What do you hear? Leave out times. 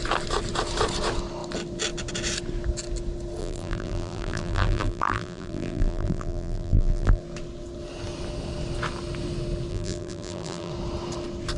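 Knife filleting a small finetooth shark: the blade scraping and rasping as it works along the fish, with a few sharp knocks in between.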